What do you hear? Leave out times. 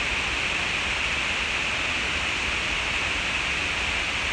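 Steady, even hiss with no distinct clinks, voices or other events, cutting in and out abruptly.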